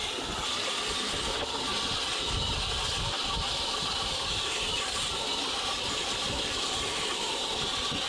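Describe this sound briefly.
Garden-hose spray nozzle jetting water into a furnace's sheet-metal blower housing and squirrel-cage blower wheel, a steady hiss and splash as the clogged wheel is washed out.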